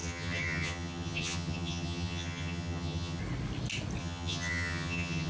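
Person eating rice by hand from a steel plate: wet chewing and lip-smack clicks, with fingers mixing and picking up food, the sharpest click a little before the middle. Two short high calls sound, one soon after the start and one about three-quarters of the way through, over a steady low hum.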